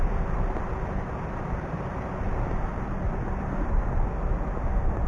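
Wind buffeting the microphone outdoors: a gusty, uneven rumble with no clear tone.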